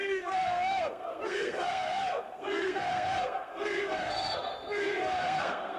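A group of men chanting together in a steady rhythm: about six loud shouts, roughly one a second, each falling in pitch at the end.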